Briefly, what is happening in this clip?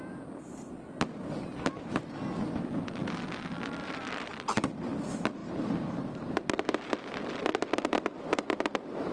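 Fireworks display.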